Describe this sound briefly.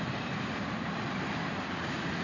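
Tank cars and covered hoppers of a Norfolk Southern mixed freight train rolling past: a steady, loud rumble of steel wheels on rail, with irregular clicking clatter from the wheels.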